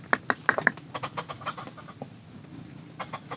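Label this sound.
animal call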